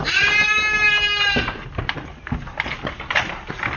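A goat bleats once, a single drawn-out call lasting a little over a second.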